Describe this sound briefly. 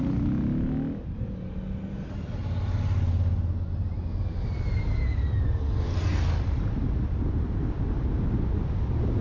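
Steady rushing wind and road noise from a car driving along a mountain road, heaviest in the low rumble.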